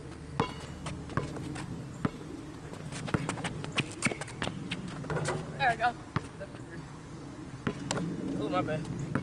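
Basketball bouncing on an asphalt court: sharp single bounces at uneven spacing, roughly one a second, with a quicker cluster around the middle.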